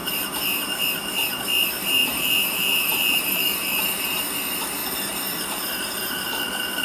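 Berco valve refacing machine grinding the face of a Toyota 4A engine valve on its abrasive wheel: a steady high-pitched squeal over a hiss, with a second, lower tone joining near the end.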